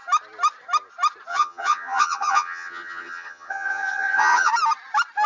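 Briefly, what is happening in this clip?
Loud goose honking in bursts of rapid honks and clucks, some notes held, from hunters blowing goose calls to draw in a flying flock.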